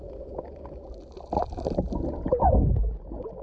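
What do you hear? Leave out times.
Muffled underwater water noise, gurgling and rushing over a low rumble, as picked up by a camera held underwater, with stretches of higher hiss that come and go.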